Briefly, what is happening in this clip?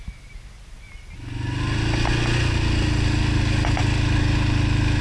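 A quad bike's engine running steadily while being ridden along a dirt track.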